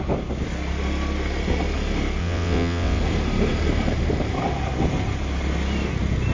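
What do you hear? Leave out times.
Motorcycle engine running steadily at low speed as it is ridden, heard from the rider's position, with wind noise on the microphone.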